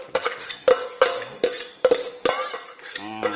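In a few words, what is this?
utensil and bowl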